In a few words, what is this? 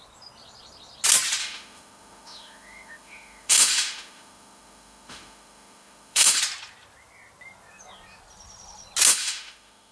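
air rifle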